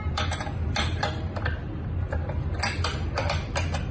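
Irregular sharp clicks and taps of a metal exercise-bike pedal being handled and threaded by hand onto the crank arm, in small clusters, over a low steady hum.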